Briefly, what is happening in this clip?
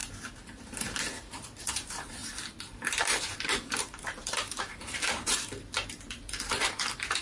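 A square sheet of origami paper being folded by hand: irregular crinkling and short crackles as creases are pressed and flattened, coming in clusters with brief lulls.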